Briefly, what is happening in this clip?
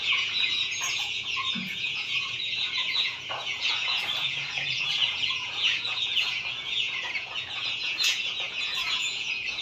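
A flock of 32-day-old Australorp chicks peeping continuously, many high-pitched calls overlapping.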